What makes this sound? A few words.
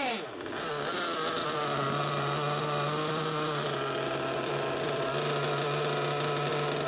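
nitro engine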